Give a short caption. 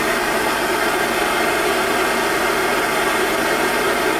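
Cartridge gas blowtorch burning steadily, its flame a continuous rushing hiss as it heats a brass rod.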